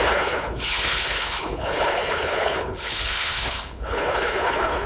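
A woman's slow, deep breathing, faint, with a breathy hiss that swells and fades about every two seconds.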